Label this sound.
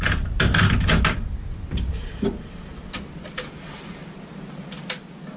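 power drill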